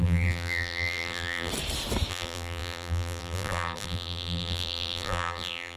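Wooden club striking the top of a pointed wooden stake to drive it into a log round: a few sharp wood-on-wood knocks, the two loudest in the second half.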